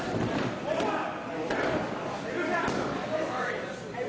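Voices calling out over a wrestling match, with a few sharp slaps and thuds on the ring about a second in, just before two seconds and near three seconds.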